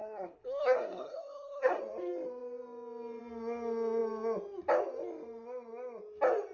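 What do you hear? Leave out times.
A large black dog and a woman howling together.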